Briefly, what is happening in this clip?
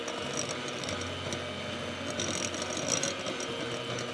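Electric hand mixer running steadily, its wire beaters whipping egg into creamed butter and sugar in a glass bowl, with scattered clicks as the beaters touch the glass.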